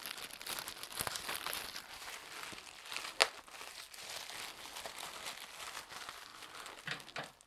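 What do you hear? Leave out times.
Plastic poly mailer bag crinkling and rustling as it is handled and pulled open.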